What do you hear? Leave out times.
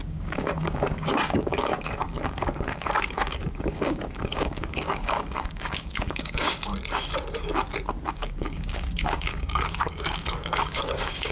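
Close-miked eating of spicy instant ramyeon noodles.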